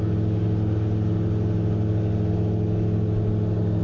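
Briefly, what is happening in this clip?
Gyrocopter engine and propeller droning steadily in cruise flight, heard from inside the enclosed cockpit: an even, unbroken hum made of several steady low tones.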